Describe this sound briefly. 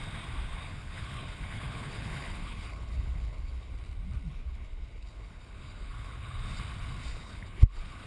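Wind rushing over a head-mounted GoPro in its waterproof housing, with the hiss of a kiteboard skimming choppy sea water.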